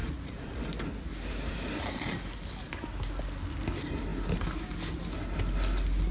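Soft, sticky dough being pulled from a steel bowl and rolled into balls by hand: faint squishing and patting with scattered light clicks, and a louder rustle about one and a half seconds in.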